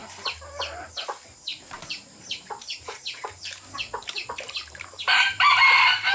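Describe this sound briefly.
Chickens calling.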